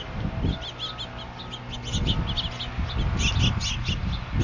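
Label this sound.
songbird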